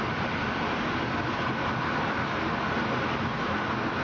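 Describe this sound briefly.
Train running at steady speed, heard from inside the last car: continuous running noise of wheels on rails.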